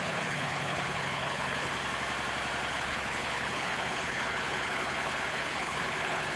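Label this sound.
motorcycle engine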